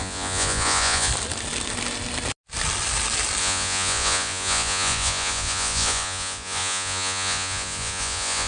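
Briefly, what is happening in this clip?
A small electric grass trimmer running, its cutting head chopping through long grass with a steady crackling hiss.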